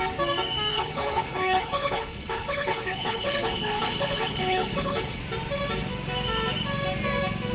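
Tourist bus's basuri telolet horn playing a fast tune of short notes that step up and down. The bus's engine and street traffic rumble underneath, the rumble growing in the second half.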